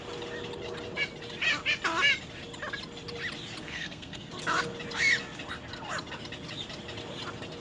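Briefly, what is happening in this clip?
Black-crowned night heron nestlings calling from the nest.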